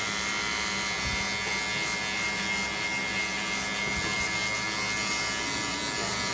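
Electric hair clippers buzzing steadily as they cut a child's short hair.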